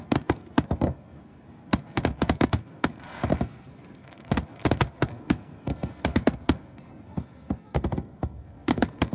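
Aerial firework shells bursting in rapid volleys: clusters of sharp bangs, several a second, separated by short pauses.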